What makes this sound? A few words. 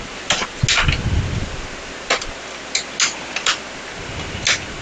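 plastic casing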